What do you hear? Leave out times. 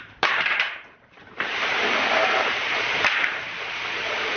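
Thin pallet-wood slats clattering and scraping as they are handled on a pile of loose boards: stretches of boards sliding over each other, broken by sharp wooden knocks.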